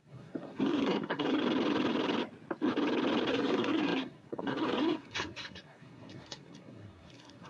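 A modified nail-buffer file rubbed back and forth along a metal guitar fret wire in three spells of rasping, the last one short, to grind the flattened fret back to a rounded crown. A few light clicks follow near the end.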